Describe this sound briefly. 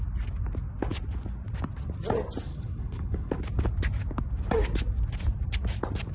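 Hard-court tennis rally: sharp racket-on-ball hits.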